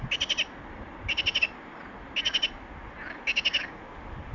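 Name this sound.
animal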